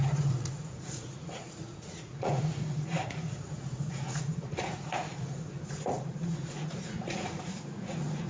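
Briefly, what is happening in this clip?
Hands squishing and kneading a soft potato and bread mixture in a plastic bowl, with a few sharp knocks of the bowl against the stone counter, over a steady low hum.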